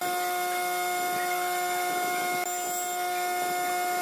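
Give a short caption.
Electric power tool motor spinning up.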